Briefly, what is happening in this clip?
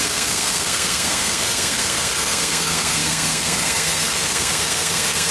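The GMP King Cobra model helicopter's two-stroke glow engine and rotors running steadily in flight, heard as an even hiss with a faint engine tone drifting in and out.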